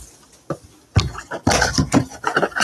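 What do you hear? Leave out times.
Cardboard trading-card box being torn open by hand.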